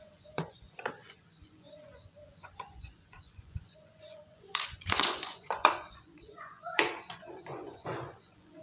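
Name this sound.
hand tools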